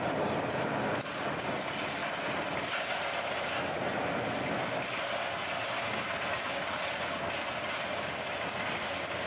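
Wood chipper running steadily, its engine and cutter making a loud, even mechanical noise.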